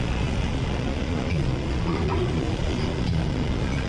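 Steady hiss of a busy pakoda stall, with three sharp clicks of metal utensils and steel tins.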